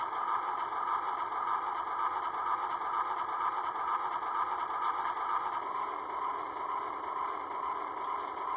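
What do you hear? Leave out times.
HO scale Broadway Limited Paragon 4 PRR E6 4-4-2 model steam locomotive running on a rolling test stand as its throttle is stepped up.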